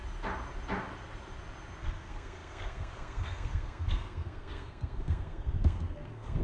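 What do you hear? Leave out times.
Computer keyboard keys clicking at an irregular pace, a few strokes at a time, over a steady low background rumble.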